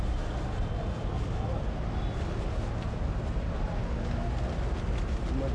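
Steady low rumble of street noise with voices talking in the background.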